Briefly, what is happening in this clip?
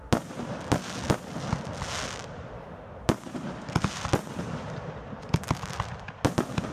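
Aerial firework shells bursting: a run of sharp bangs at uneven intervals, sometimes several in quick succession, with spells of hissing crackle between them.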